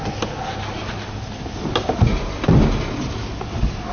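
Paper towel wiping the top edge of a van's door window glass, a faint rubbing with a few soft knocks about two seconds in, the loudest just before three seconds.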